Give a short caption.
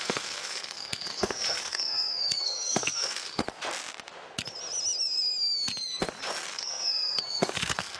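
Fireworks going off.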